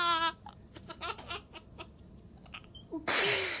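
A man sobbing: a wavering crying wail at the start, then quiet catching sniffles, and a loud snotty sobbing breath lasting most of a second about three seconds in.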